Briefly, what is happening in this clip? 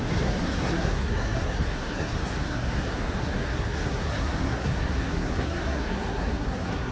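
Hwasong-17 intercontinental ballistic missile's liquid-fuel rocket engines at lift-off: a dense, steady rush of noise.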